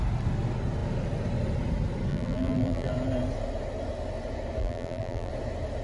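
Low, steady rumble of a car engine idling, heard from inside the car's cabin.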